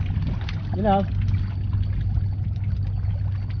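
A steady low mechanical hum, like a motor running, under faint water noise.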